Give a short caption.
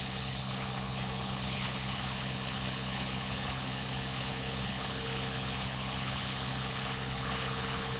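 Hypertherm Powermax30 AIR plasma cutter cutting 1/8 inch steel plate: a continuous, even hiss of the cutting arc and air jet over a constant steady hum.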